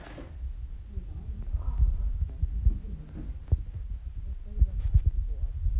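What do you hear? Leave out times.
Handling noise on a phone's microphone: an uneven low rumble with several sharp knocks.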